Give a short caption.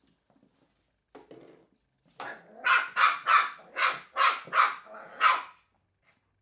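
Three-month-old cairn terrier puppy barking at an empty plastic bottle: three runs of short, rapid barks, several barks to a run.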